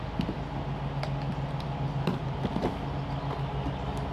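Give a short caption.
Cardboard trimmer box being handled and opened on a plastic truck-bed tailgate: scattered light taps and knocks.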